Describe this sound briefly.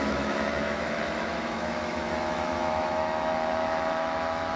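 Moped engine running at full throttle in a countdown race, its note climbing slowly and steadily as speed builds.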